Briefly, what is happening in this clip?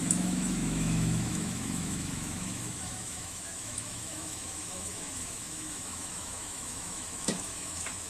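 Coated paneer cubes shallow-frying in oil in a wok, a steady sizzle.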